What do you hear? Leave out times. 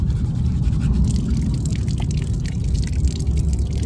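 Water from an outdoor spigot dripping and splattering onto dead leaves while a steel camp cup is scrubbed clean, as many quick irregular drips over a steady low rumble.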